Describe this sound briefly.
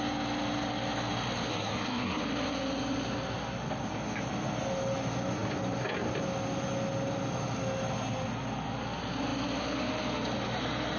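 Diesel engines running steadily: a Sonalika DI 35 tractor idling alongside a tracked excavator working its engine and hydraulics while loading soil into the trolley.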